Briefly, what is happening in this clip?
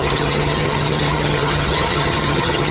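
Ground beef sizzling faintly in a pot, over a steady low hum.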